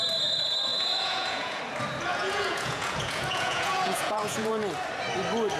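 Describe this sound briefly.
Handball match in a sports hall: the ball bouncing on the wooden court, players' shoes squeaking, and voices echoing through the hall.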